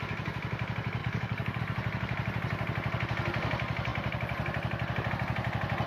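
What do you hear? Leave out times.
Kubota K75 hand tractor's single-cylinder diesel engine running steadily under way, with a rapid, even firing beat.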